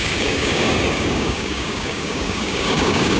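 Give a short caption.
Ocean surf breaking close by.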